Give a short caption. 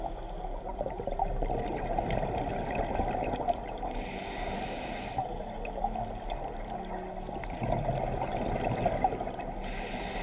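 Scuba diver breathing through a regulator underwater.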